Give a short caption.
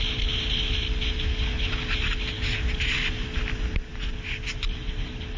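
Outboard motor idling with a steady hum over a low rumble and a steady hiss.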